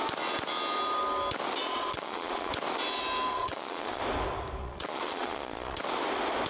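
9mm Glock 19 pistol firing about a dozen shots at an irregular pace, with the steel targets clanging and ringing on several of the hits.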